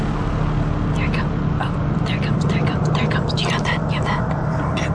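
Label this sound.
whispering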